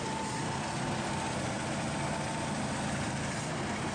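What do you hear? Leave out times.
Ford 300 cubic-inch inline-six of a 1980 Ford E-150 van running steadily, fed from a gas can by a temporary electric fuel pump after more than 20 years of sitting.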